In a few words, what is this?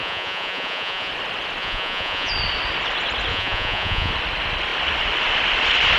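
outdoor ambience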